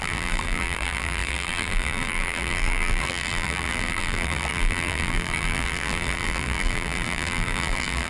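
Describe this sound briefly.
Musto Skiff dinghy under sail: a steady rush of water along the hull mixed with wind noise on the microphone, with a few knocks.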